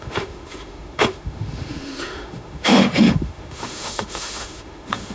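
Handling noise from a plastic pond bottom-drain dome being pressed and shifted on a stone worktop: scattered knocks and clicks, two sharp knocks about two and a half seconds in, and a short scraping rub a little after.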